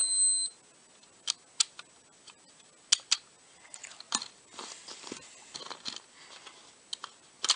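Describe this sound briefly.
Scattered sharp plastic clicks and clacks of a LEGO pistol being handled and its mechanism worked.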